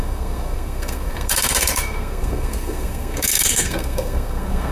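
Socket ratchet clicking in two quick runs of about half a second each, one about one and a half seconds in and one about three and a half seconds in, as a bolt is snugged to clamp a motorcycle fork tube in the triple tree.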